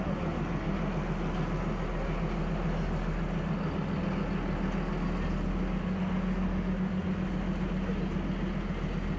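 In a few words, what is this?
diesel locomotive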